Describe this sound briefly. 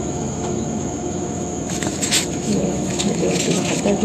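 Paper card and booklet being handled.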